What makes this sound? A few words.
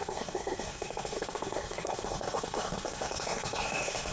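RC plane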